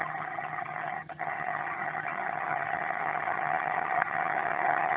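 Steady hiss of a telephone line heard over a Globalstar satellite phone call, thin and narrow like phone audio, with a faint steady hum-like tone in it. The sound drops out briefly right at the start and again about a second in, then grows slowly louder.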